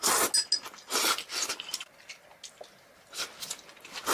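Close-up eating noises at a meal: a handful of short scraping, rustling bursts of chewing and utensils on a dish. The loudest come near the start and just before the end, with a quiet stretch in the middle.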